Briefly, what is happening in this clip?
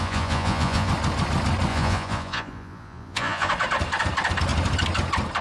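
Suzuki GS850G's air-cooled inline four-cylinder engine cranked from cold on choke by its electric starter, in about seven long bursts with short pauses.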